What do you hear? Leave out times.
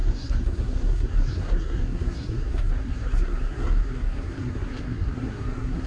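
Wind rumbling on the microphone outdoors, unsteady and low.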